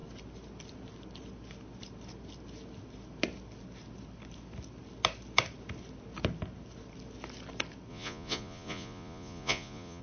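A metal spoon stirring and turning flaked canned albacore tuna in a bowl: soft squishing with irregular sharp taps of the spoon against the bowl. The taps come more often from about a third of the way in, over a low steady hum.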